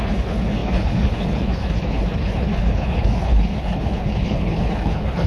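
Steady low road and engine rumble of a moving car, heard from inside the cabin while cruising.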